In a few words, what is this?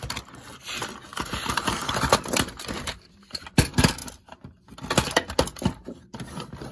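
toy whistle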